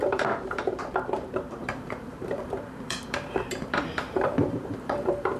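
Chopped carrot pieces scraped off a plate with a spatula and dropped into a plastic blender jar: a string of irregular taps and clacks.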